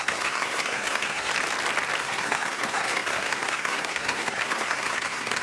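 Studio audience applauding: steady, dense clapping from many hands.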